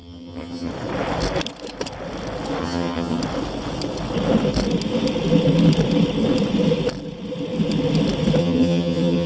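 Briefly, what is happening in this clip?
Wind rushing over a bike-mounted camera's microphone, with tyre noise and rattling from a road bicycle ridden on asphalt.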